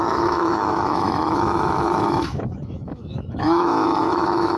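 Bull dromedary camel in rut calling with its dulla, the inflated soft palate, pushed out of its mouth. It gives two long, steady, throaty calls, each about two seconds, with a short pause between them.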